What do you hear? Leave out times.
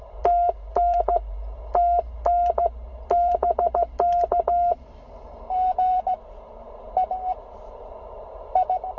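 Morse code (CW) tones from an HF transceiver, a single steady note keyed in dots and dashes at an even speed.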